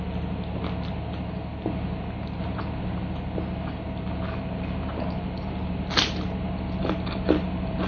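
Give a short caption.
Close-up eating sounds: chewing and biting on mouthfuls of rice and salted fish, with many small wet mouth clicks and some crunching, over a steady low hum.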